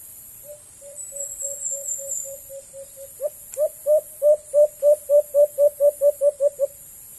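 A dove calling: a soft run of low hooting notes, then a louder series of about a dozen upswept hoots that quickens and stops about six and a half seconds in.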